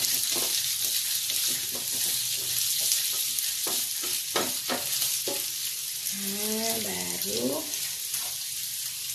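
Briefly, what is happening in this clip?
Sliced meatballs frying in oil in a metal wok, a steady sizzle with a spatula stirring and knocking against the wok many times.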